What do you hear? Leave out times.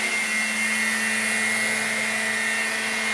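Walkera HM 5G6-1 electric micro RC helicopter flying: its motors and rotor blades whir steadily with a high whine.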